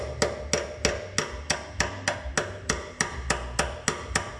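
A hammer striking metal in a steady rhythm, about three blows a second, each with a short ring, knocking a part into place during a clutch and transmission install.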